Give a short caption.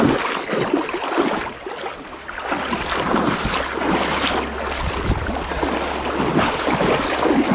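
Shallow, fast river riffle rushing and splashing around a wader's legs as he moves through the current, with wind buffeting the microphone.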